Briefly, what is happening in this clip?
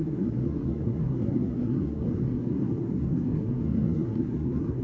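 Steady, deep cabin noise of a Boeing 737-800 climbing after takeoff: its CFM56-7B turbofan engines and the rushing airflow, heard from a window seat over the wing.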